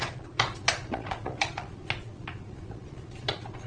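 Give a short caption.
Thin plastic water bottle crackling and popping as it is squeezed and crumpled while someone drinks from it: irregular sharp clicks, a few at a time, over a steady low hum.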